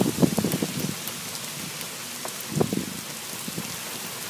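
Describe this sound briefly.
Rain falling steadily, an even hiss throughout.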